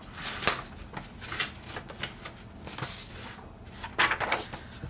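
Paper rustling and being handled, sheets shifted and slid about on a desk in a series of irregular short rustles, with a busier cluster about four seconds in.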